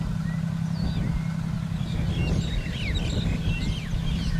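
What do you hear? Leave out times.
Engine of a two-wheel walking tractor with cage wheels running steadily under load while it works the soil.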